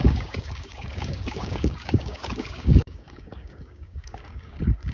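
Wind rumbling and buffeting on the microphone, with small river waves lapping at the water's edge. The sound changes abruptly about two and a half seconds in, where two recordings are joined.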